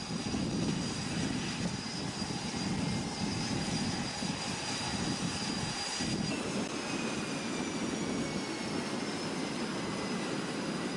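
F/A-18 Hornet-family fighter jet's engines running as it taxis onto the catapult: a steady deep rumble under a high jet whine. About six and a half seconds in, the whine shifts to a tone that slowly falls in pitch.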